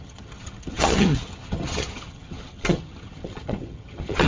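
A man on crutches hobbling across a room: scattered crutch knocks and thuds, a short falling groan about a second in, and a louder cluster of knocks near the end.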